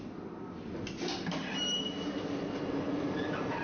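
Hydraulic elevator arriving at a floor: a few knocks, a short high beep, then a steady hum as the automatic sliding car door opens.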